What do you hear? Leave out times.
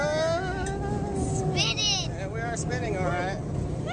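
An adult and a young child laughing and giving drawn-out, gliding cries of delight while spinning on a teacup ride, over a steady low rumble.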